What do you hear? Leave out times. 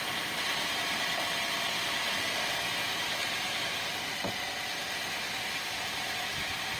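Hyundai Santa Fe's engine idling steadily, running on a newly fitted battery.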